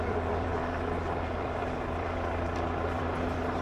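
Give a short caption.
A steady, low engine drone holding several constant tones, under the continuous murmur of a large outdoor crowd.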